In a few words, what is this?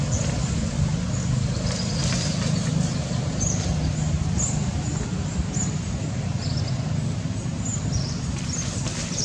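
ambient noise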